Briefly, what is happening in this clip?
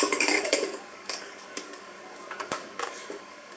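Metal cookware and utensils clattering and clinking as pots, lids and a pan are handled.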